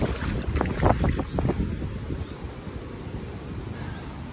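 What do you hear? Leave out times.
Wind buffeting the microphone.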